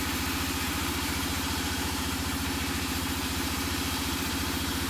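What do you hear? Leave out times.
Large band saw running steadily while resawing a teak plank, a constant heavy machine drone.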